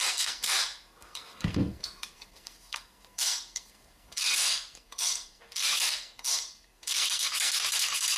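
Sharp metallic clicks and rattles from handling steel 1911 pistols: several separate clicks, then a run of rapid clicking about six and a half seconds in that lasts a couple of seconds and stops abruptly.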